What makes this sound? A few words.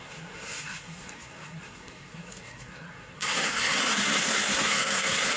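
sewing machine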